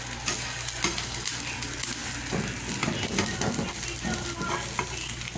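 An egg omelette sizzling in a frying pan, with a metal skimmer scraping and tapping against the pan and over the top of the omelette, making scattered short clicks.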